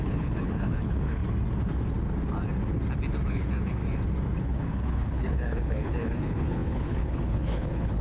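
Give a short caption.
Steady, loud engine and road rumble heard from inside a moving passenger bus.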